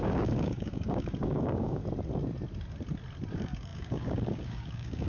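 Vintage American cars driving slowly past close by, with their engines rumbling low and tyres on the road. The sound is loudest over about the first two seconds as one car goes by, then settles to a steadier rumble.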